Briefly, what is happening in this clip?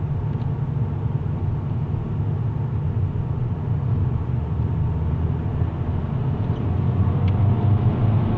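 Car engine and road noise heard from inside the cabin.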